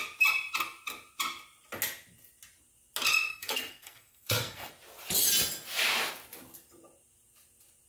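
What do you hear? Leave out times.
Irregular clinks, knocks and rattles of steel tools and sheet steel handled on a steel bench while locking pliers are clamped onto angle iron.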